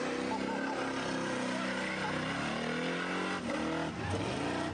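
Holden Commodore's 355 cubic-inch stroker V8 revving hard through a burnout in second gear, the revs rising and falling again and again as the rear tyres spin and smoke.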